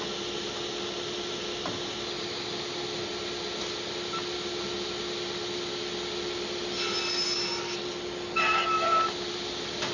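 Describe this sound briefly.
Table saw running with a steady hum, its blade cutting shallow kerfs across plywood.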